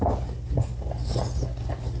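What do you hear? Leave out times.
A metal spoon stirring and scooping mashed potatoes in a glass bowl: soft scrapes with a few light clinks against the glass, over a low steady hum.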